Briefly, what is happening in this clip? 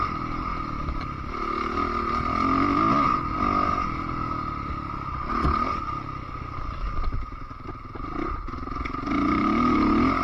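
Enduro dirt bike engine revving up and falling back again and again while riding a rough dirt trail, with frequent knocks and rattles from the bumps.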